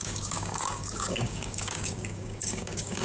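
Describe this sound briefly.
A paper takeout box and battered fried fish being handled: irregular crackles and rustles of stiff paper and crisp batter.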